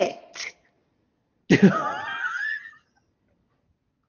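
A person's non-speech vocal sounds: two quick breathy bursts near the start, then a longer pitched one about two seconds in, with no words.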